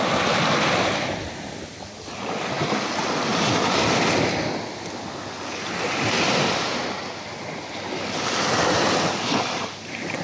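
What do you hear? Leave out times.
Small Black Sea waves breaking and washing up a sand beach.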